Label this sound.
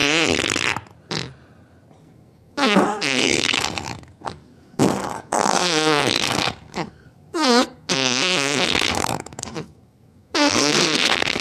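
fart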